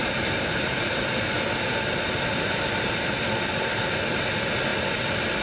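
Burner of a mesh-caged camping heater running with a steady, loud roaring hiss.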